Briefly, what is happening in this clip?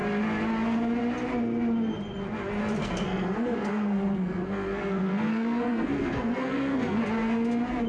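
Peugeot 208 R2 rally car's 1.6-litre four-cylinder engine at full stage pace, heard from inside the cabin: the loud engine note climbs through the gears and drops back sharply on lifts and downshifts, over and over, with some tyre noise underneath.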